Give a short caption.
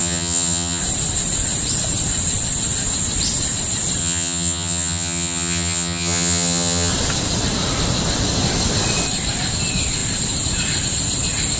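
Rainforest insects keeping up a steady high-pitched drone, with scattered short bird chirps over a low rumble of background noise. The ambience changes abruptly a few times.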